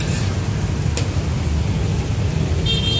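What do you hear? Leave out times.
Battered pork pieces deep-frying in a wok of bubbling oil, with scattered clicks of a metal spatula against the wok over a steady low rumble.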